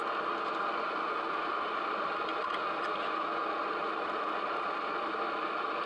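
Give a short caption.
Steady whirring hum of a small camera drone's motors and propellers.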